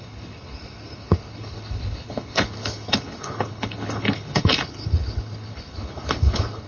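Footsteps on railway track ballast: faint, irregular crunches and clicks of loose stones underfoot, busiest around the middle.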